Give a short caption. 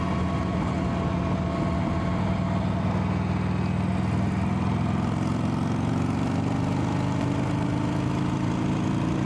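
Harley-Davidson Sportster 883's air-cooled V-twin running under way, a steady engine note for most of the stretch.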